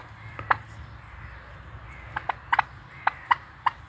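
Poultry giving short, sharp alarm calls at a cat: about ten clipped notes in an irregular series, a few near the start and a bunched run in the second half.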